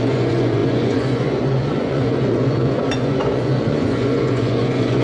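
Steady hum of commercial kitchen machinery, with a sharp clink of a utensil against a stainless-steel bowl about three seconds in.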